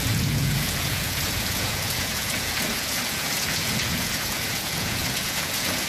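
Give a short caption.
Hail and heavy rain pelting wet, puddled ground: a dense, steady patter of countless small hits.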